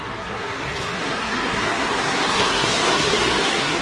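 A steady rushing noise with no distinct events, growing slowly louder.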